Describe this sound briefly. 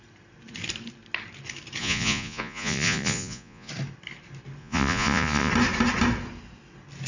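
Milk poured from a plastic bottle over raw rice in a clay pot, with knocks and scrapes of the pot against a metal tray.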